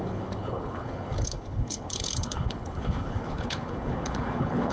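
Socket ratchet working on the AC compressor's mounting bolts: scattered metal clicks and clinks, with a short rattling burst about two seconds in.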